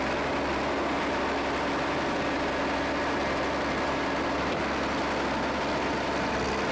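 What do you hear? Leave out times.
Case IH Magnum 180 tractor's diesel engine running steadily while its front loader bucket pushes snow and ice.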